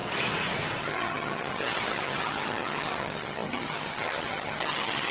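Ice hockey play in a rink: several sharp cracks of sticks and puck, the loudest about four and a half seconds in, over a steady noisy rink background.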